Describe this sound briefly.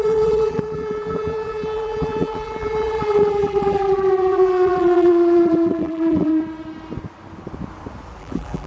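Whelen Vortex R4 outdoor warning siren sounding its noon test.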